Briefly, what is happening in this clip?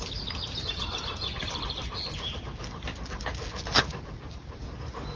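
Puppies panting faintly while play-wrestling, with a few soft knocks.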